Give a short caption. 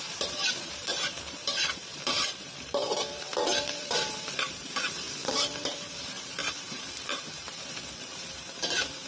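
Onion and chili sizzling in oil in a frying pan while a utensil stirs them, scraping and clacking against the pan in quick, irregular strokes.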